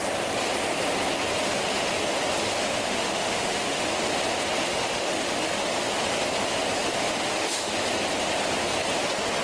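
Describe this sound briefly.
Heavy rain and runoff water splashing down from a roof drain, a loud steady rush.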